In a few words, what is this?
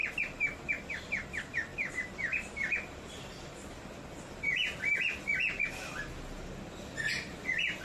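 parrot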